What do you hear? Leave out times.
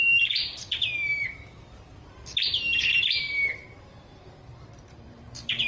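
Caged sâu đầu đỏ songbirds singing against each other in contest.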